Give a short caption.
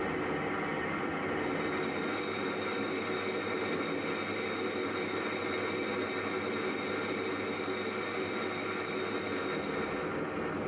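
Metal lathe running steadily, its motor and gear train whining while a cutting tool turns down a spinning metal shaft.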